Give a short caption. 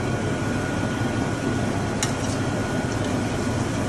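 Chicken thighs sizzling in hot oil in a frying pan, a steady hiss and crackle.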